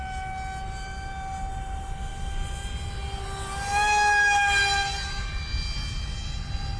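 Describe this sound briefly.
Electric motor and small cut-down propeller of a foam RC F-22 Raptor jet in flight, making a steady high whine.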